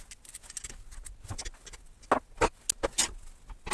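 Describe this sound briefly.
Metal clanks, knocks and scraping as a 50 cc 139FMB pit bike engine is handled and fitted onto a steel repair stand.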